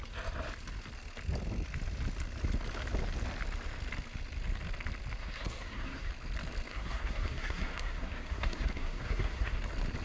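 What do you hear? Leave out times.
Mountain bike rattling as its tyres roll over a rough dirt trail, with many small clicks and knocks.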